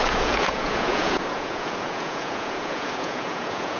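A couple of sharp clicks and clatters from a folding camp chair's metal frame, then, about one and a half seconds in, the steady rushing of a fast-flowing creek.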